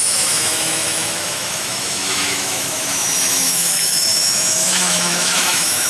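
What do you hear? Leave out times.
Blade mCP X micro RC helicopter with an HP-05 brushless main motor in flight: a high, insect-like motor and rotor whine that wavers up and down in pitch as the throttle and collective change.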